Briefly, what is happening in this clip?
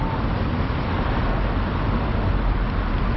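Steady low rumble of vehicle noise with no single event standing out.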